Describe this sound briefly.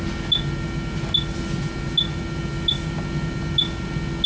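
Summit X-ray control panel keys beeping as they are pressed: a quick run of about a dozen short high beeps.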